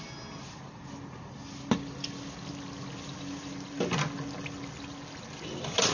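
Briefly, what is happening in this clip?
Gourd and brinjal curry bubbling in a pot on a gas stove.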